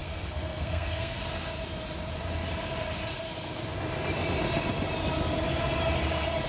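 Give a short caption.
Freight train of autorack cars rolling past close by: a steady rumble and clatter of the wheels on the rails, with a steady high-pitched ringing tone held over it.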